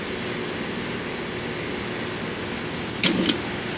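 Steady low mechanical hum with a droning pitch, with a brief rustling noise just past three seconds in.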